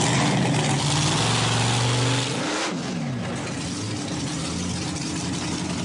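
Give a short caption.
Monster truck's engine running loud as it drives.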